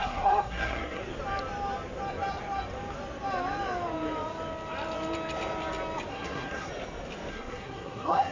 Wurde nach einer Minute von dem Platzt gewiesen.
Rue de Essarts, Dakar, Senegal, 24 May 2004